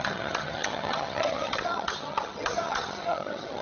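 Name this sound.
whistle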